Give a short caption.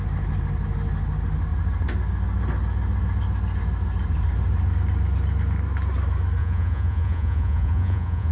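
1974 Chevy pickup's engine, running on gasoline through a Quadrajet carburetor, idling steadily.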